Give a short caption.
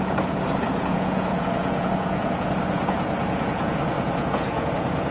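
TU4 narrow-gauge diesel locomotive's engine running steadily as the locomotive moves slowly along the track.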